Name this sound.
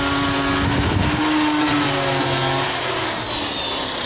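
sander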